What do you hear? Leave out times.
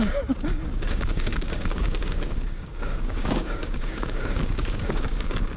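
Electric mountain bike rattling fast over a rough, stony forest trail: a continuous clatter of knocks from the bike and tyres, with heavy wind noise on the camera microphone.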